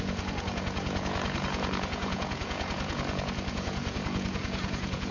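AH-1W SuperCobra attack helicopter running on the ground with its main rotor turning: a steady engine hum over a fast, even rotor beat.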